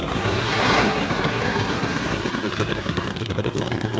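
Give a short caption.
Nitro drag racing engines of a funny car and an altered running at idle with a steady low drone.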